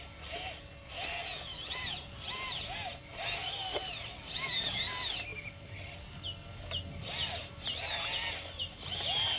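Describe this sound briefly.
Electric drive motors and hydraulic pump of a radio-controlled scale model Liebherr LR 632 track loader whining in a long string of short bursts, the pitch sliding up and down as it drives and works the bucket.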